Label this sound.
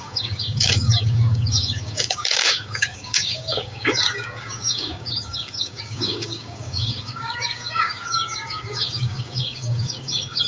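adhesive tape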